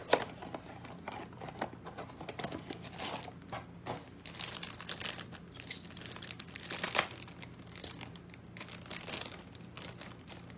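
Plastic-foil blind-bag wrapper of a Funko mystery mini being crinkled and torn open by hand, in irregular crackles with the sharpest one about six and a half seconds in.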